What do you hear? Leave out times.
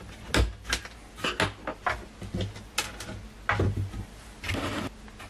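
Stiff-bristled brush scrubbing dirt and crust off the Amiga A600's plastic case in quick, rapid strokes, with scattered clicks and knocks of handled parts in between.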